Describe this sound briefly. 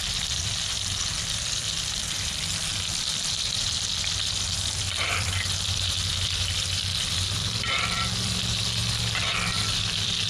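Steak frying in butter in a cast iron skillet over a wood fire, with a steady sizzle.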